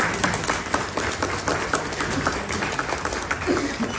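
A crowd applauding, with many overlapping hand claps running continuously.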